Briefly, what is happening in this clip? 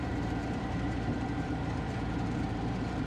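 Tractor engine running steadily under load, driving a round baler through its PTO shaft while it picks up hay: an even, constant hum with no change in speed.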